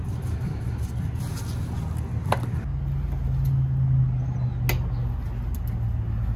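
Lid of a Char-Griller Akorn kamado grill lifted open by its handle: a sharp click about five seconds in, over a steady low rumble. A similar click comes about two and a half seconds in.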